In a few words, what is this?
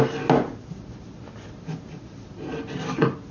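cans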